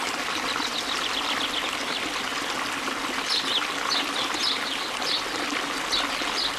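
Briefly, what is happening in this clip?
Steady running water, like a trickling stream.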